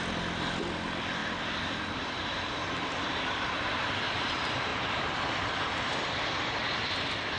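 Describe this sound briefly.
AIDC AT-3 jet trainers' twin turbofan engines running as the jets taxi.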